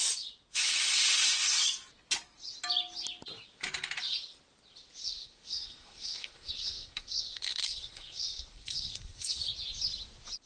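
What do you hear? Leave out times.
Small birds chirping in quick, repeated high notes throughout.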